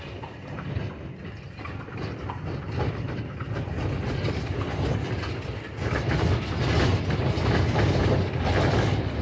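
Horse-drawn carriage rolling along the street, its wheels and body rattling and clattering in a steady low rumble that grows louder in the second half.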